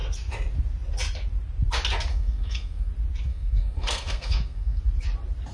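Scattered light clicks and scrapes of hand work at the back of a Rapid 106 electric stapler's staple head as its two 8 mm nuts are loosened, over a steady low hum.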